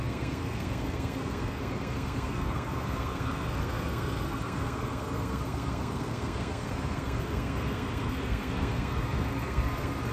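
Steady outdoor rumble of distant city traffic, heaviest in the low end, with no distinct event standing out.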